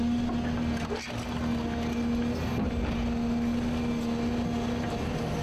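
Doosan tracked demolition excavator with a car-dismantling grab working under load: its engine and hydraulics run loud with a steady whine, and metal crunches and scrapes as the grab tears into a scrapped car, with a knock about a second in.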